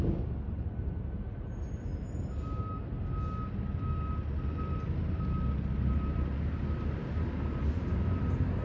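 Garbage truck's backup alarm beeping steadily, about three beeps every two seconds, starting about two and a half seconds in, over the low rumble of the truck's engine. A brief rush of noise, the loudest sound here, comes at the very start.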